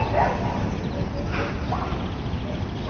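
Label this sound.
animal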